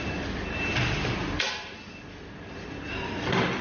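Two sharp knocks about two seconds apart over a steady background hum; the hum drops off abruptly just after the first knock.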